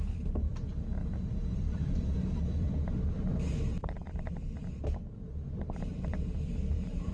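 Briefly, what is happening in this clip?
Steady low rumble of a bicycle ride through narrow alleys: wind buffeting the camera's microphone and the bike rattling over the pavement, with scattered clicks and knocks.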